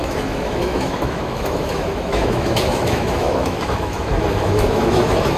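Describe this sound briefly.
A hard-shell suitcase's wheels rumbling and rattling as it is pulled over a stone-tiled floor and along a moving walkway, with irregular sharp clicks.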